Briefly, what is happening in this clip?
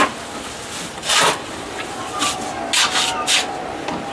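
Shovel strokes mixing wet concrete in a wheelbarrow.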